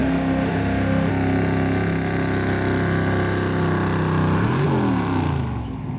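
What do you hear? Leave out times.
Super stock 4x4 pulling truck's engine at high revs under load while pulling the sled.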